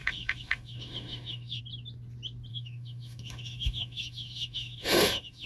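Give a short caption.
Birds calling steadily in the background, with a faint low hum.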